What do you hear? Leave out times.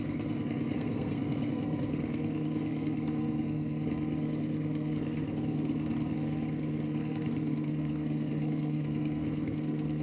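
Chrysler 300C's 6.4-litre HEMI V8, with long-tube headers and a Corsa exhaust, idling steadily at the tailpipes with a deep tone.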